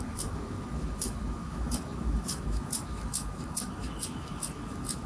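Grooming scissors snipping a Bichon Frise's fur: a series of faint, quick snips at irregular spacing, coming faster in the second half, as uneven lengths of coat are evened out.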